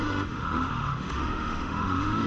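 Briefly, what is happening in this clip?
Husqvarna FC450's four-stroke single-cylinder engine, heard up close from on the bike while it is ridden, revving up and down over and over as the throttle is opened and closed.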